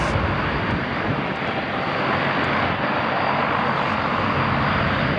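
Embraer KC-390's two turbofan jet engines running, a steady, even jet noise as the transport moves on the runway.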